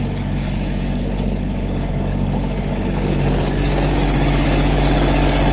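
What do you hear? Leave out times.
John Deere 770 compact tractor's three-cylinder diesel engine running steadily.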